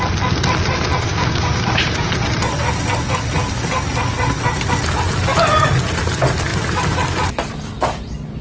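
Chickens clucking over the steady bubbling and burner noise of a pan of mung bean stew simmering on a gas stove. About seven and a half seconds in, the bubbling stops and a few light clicks follow.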